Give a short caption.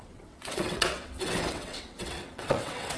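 Household objects clattering and clinking with a glassy ring.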